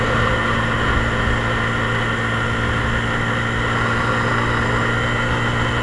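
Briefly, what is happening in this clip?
Mondial Drift 125 motorcycle's 125 cc engine running steadily while riding along, heard from the bike.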